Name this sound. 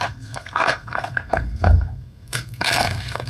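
plastic packaging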